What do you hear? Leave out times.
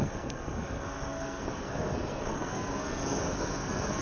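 Steady rumble of city street traffic with a transit bus running close alongside, mixed with wind on the microphone.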